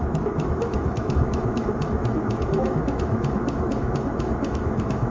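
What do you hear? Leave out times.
Steady whir of a bench fume extractor fan.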